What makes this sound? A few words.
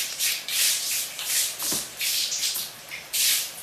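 screwdriver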